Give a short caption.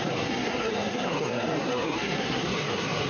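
Speedboat under way: a steady engine drone under heavy wind noise on the microphone and the rush of water past the hull.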